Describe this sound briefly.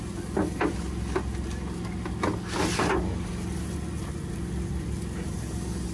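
Scattered clicks and knocks from handling a foil pan and a smoker's wire grate as racks of ribs are laid on, over a steady low mechanical hum.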